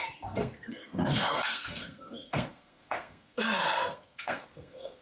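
A man grunting and breathing out hard rep after rep on a hamstring curl machine. A loud effortful exhale comes about every one and a half to two seconds, some falling in pitch as a grunt, and a few sharp clanks from the machine fall between them.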